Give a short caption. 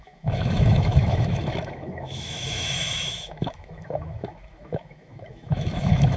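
Scuba diver breathing through a regulator.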